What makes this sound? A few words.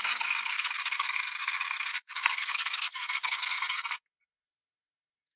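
toy tractor motor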